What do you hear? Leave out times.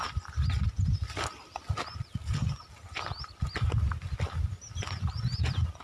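Footsteps crunching over dry grass and lumpy soil at a walking pace, with irregular low rumbling on the phone's microphone and faint high chirps now and then.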